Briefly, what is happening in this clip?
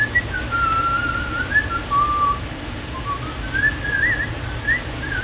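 A person whistling a wandering tune in three phrases with short pauses, over a steady low background hum.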